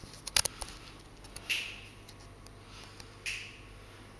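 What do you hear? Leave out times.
Steady low hum of room tone.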